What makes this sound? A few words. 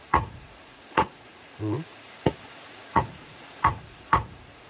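wooden mallet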